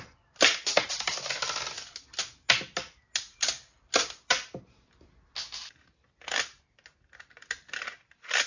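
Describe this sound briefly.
A LEGO Technic blowback pistol mechanism being worked by hand: sharp plastic clicks and clatters. Some come as rapid runs of clicks and some as single snaps, with short pauses between them.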